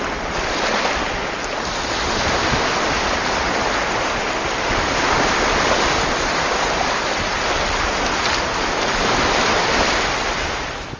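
Small waves of the Sea of Azov breaking and washing up onto a sandy beach: a steady rush of surf. It cuts out abruptly for a moment near the end.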